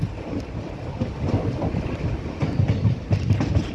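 Passenger train coaches running along the track, heard from the open doorway: a steady low rumble with sharp wheel clacks over rail joints, several in quick succession about two and a half to three and a half seconds in.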